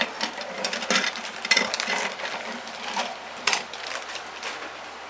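Clear plastic bag crinkling as plastic model-kit sprues are pulled out of it, with irregular light clicks and clatters of the plastic parts knocking together and onto a wooden table. It settles down near the end.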